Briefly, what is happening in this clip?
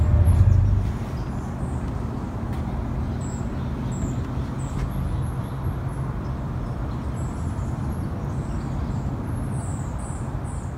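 Small birds chirping and calling in the trees: many short, high notes scattered throughout.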